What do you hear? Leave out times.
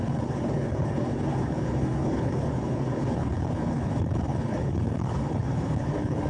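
Camaro SS 1LE's V8 engine heard from inside the cabin, pulling steadily at high revs in fourth gear at close to 100 mph.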